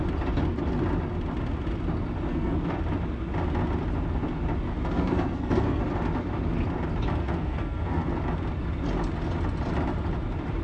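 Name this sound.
amusement ride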